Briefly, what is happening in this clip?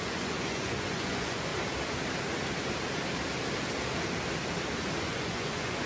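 Steady rush of a waterfall and whitewater rapids heard from high above.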